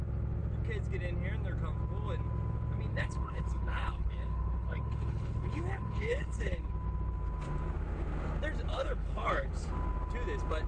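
Steady low road and engine rumble inside a moving vehicle's cabin, under a man talking, with a thin steady high tone that drops out twice.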